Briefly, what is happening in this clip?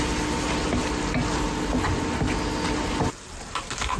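Dishes and cutlery clinking and clattering over several short edited clips, with scattered sharp clinks.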